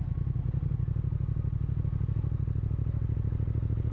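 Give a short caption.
Triumph Speed Twin 1200's parallel-twin engine running at a steady, low engine note as the bike rides slowly over a rough dirt track.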